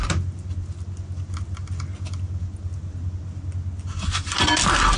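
Hands working a self-adhesive vinyl sticker onto a plastic motorcycle windshield: faint ticks and rustles, then a louder papery tearing rustle about four and a half seconds in, over a low steady hum.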